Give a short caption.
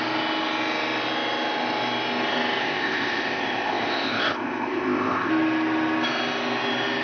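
Surface grinder's wheel grinding a machine table's guideways under a spray of coolant emulsion, taking another 0.02 mm cut to clean up scoring. It makes a steady grinding hiss over a constant hum from the wheel.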